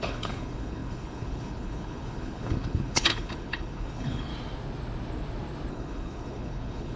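A few short metallic scrapes and clicks as a homemade mild-steel facing cutter is worked by hand over the aluminium clutch fork pivot boss of a Ford manual transmission case, the sharpest one about three seconds in, over a steady low shop rumble.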